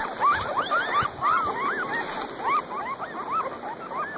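Ten-day-old Boykin spaniel puppies squeaking and whimpering, a steady run of short high squeaks, several a second and overlapping.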